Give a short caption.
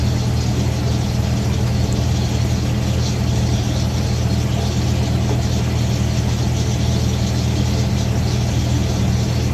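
Steady low mechanical hum of reef aquarium pumps and circulation equipment, unchanging throughout, with a faint hiss above it.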